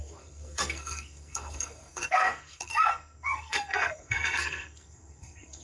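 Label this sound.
fork on plate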